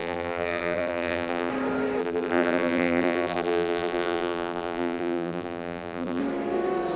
Church St, Folkestone, Regno Unito - GG Folkestone Parish Church of St Mary and St Eanswythe-190524-h19